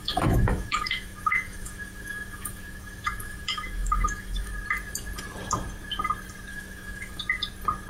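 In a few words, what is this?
clicks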